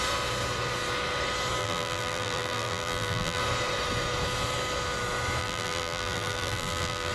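Engine-powered model helicopter in flight: its engine and rotors make a steady, unchanging whine. The sound cuts off abruptly near the end.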